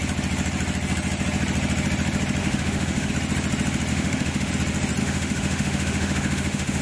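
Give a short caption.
Band sawmill running, its vertical blade sawing lengthwise through a log on the carriage: a steady machine drone with a constant hiss of cutting.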